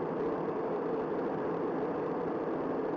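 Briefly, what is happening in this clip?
Steady, loud cabin roar of a jet airliner in flight, engine and airflow noise heard from a window seat.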